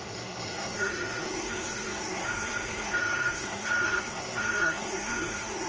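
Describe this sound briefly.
Propane forklift running steadily with a constant hum.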